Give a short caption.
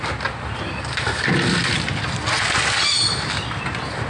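Sun bear tearing and chewing at a coconut's fibrous husk with its teeth and claws, a run of scraping, rustling and cracking sounds.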